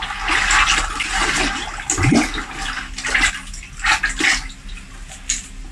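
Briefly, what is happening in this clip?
Liquid pottery glaze sloshing and pouring in a series of splashes.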